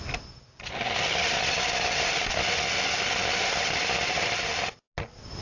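Jumping Sumo robot's small electric drive motors and gears whirring steadily with a faint whine as it drives and turns on asphalt. The whir cuts off suddenly about five seconds in, leaving a fainter steady hiss.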